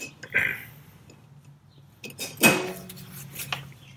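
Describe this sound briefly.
Metal tools clinking and knocking as a breaker bar and socket are worked on a lawnmower's blade bolt to break it loose.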